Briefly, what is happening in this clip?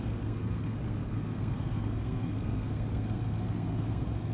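Police-package Dodge Charger engine idling steadily.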